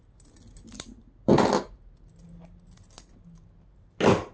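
Clear plastic nail-polish swatch sticks clicking and clattering as they are handled and set down on a table, in several short bursts, the loudest about one and a half seconds in and again just after four seconds.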